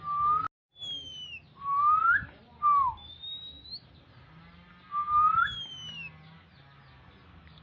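Human whistling of a kacer (oriental magpie-robin) lure call: short, clean whistled glides, some rising and some falling, given in two groups with a pause of about two seconds between them. The sound cuts out briefly just before half a second in. This is the kind of whistle meant to call a kacer in breeding condition.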